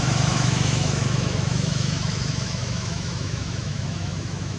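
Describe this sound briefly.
Steady outdoor background noise: a low rumble under an even hiss, with no distinct event standing out.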